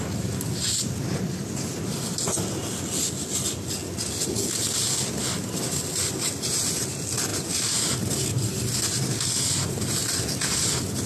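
Dry sand-cement chunks crunching and crumbling as they are squeezed in bare hands, a run of irregular gritty crackles, with one sharper crack about two and a half seconds in.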